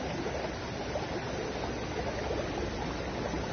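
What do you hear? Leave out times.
Shallow, rocky river flowing fast over stones: a steady rushing of water.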